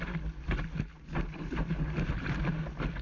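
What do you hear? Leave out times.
Loud, steady rush of wind buffeting a close-up action-camera microphone, with water spray and splashes hitting it as a kiteboard rides through the waves. Frequent short splashes run through the rush.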